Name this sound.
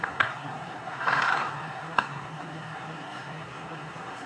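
dishes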